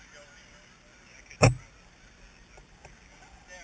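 A single short, sharp thump about one and a half seconds in, over a faint background with distant voices.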